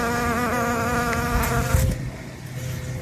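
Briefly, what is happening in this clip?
A bumblebee buzzing as it flies among rose blossoms. Its hum swells and fades several times as it moves near and away, wavering a little in pitch.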